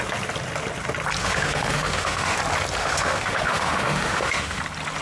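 Steamed scad fish sizzling and crackling in a wok of hot oil over high heat, the crackle growing louder and denser about a second in. A low steady hum runs underneath.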